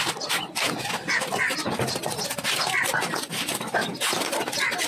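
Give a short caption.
Masonry trowel working wet mortar on a brick wall: irregular scrapes and short taps of steel on mortar and brick.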